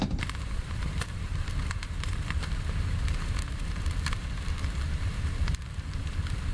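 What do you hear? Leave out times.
Wood fire crackling, with scattered sharp pops.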